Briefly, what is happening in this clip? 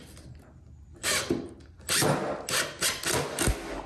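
Makita 18V cordless impact driver with a Phillips No. 2 bit hammering a Phillips-square-drive screw into a wood block, in several short bursts with pauses between.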